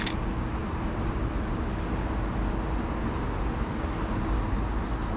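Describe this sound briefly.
Steady city street traffic noise, with three sharp clicks of a Sony A7R2 camera's shutter spread across it.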